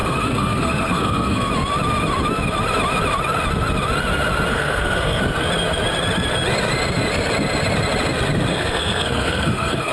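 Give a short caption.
Traxxas Summit RC truck's electric motor and geared drivetrain whining as it drives over sand, with a rumbling noise beneath.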